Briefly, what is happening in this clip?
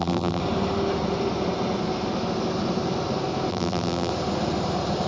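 4-ton diesel forklift engine running steadily.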